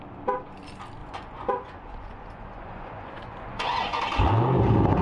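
Two short chirps, then a Dodge Challenger Scat Pack Widebody's 392 HEMI V8 is started with its mid-muffler and resonator deleted. The starter cranks about three and a half seconds in, and the engine catches with a loud rising flare, then runs loud and steady.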